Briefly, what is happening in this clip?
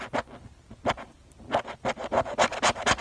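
A plastic scratcher tool scraping the coating off a paper scratch-off lottery ticket in quick back-and-forth strokes, in three spells with short pauses between them and a few single taps.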